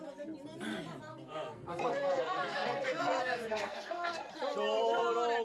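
Several men's voices talking over one another in a room: lively group chatter.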